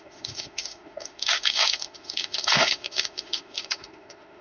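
Thin clear plastic crinkling and crackling in quick, irregular bursts as trading cards are handled in plastic card sleeves, with one sharp snap just under two and a half seconds in.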